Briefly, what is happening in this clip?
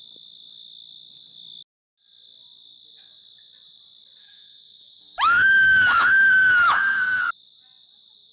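Crickets chirring steadily.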